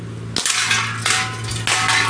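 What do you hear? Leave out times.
6-inch Dan Wesson 715 CO2 .177 pellet revolver firing at drink cans.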